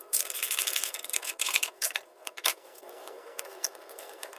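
Socket ratchet clicking rapidly as a carburetor mounting nut is turned, stopping about two and a half seconds in, followed by a few light metal clicks as the carburetor is handled.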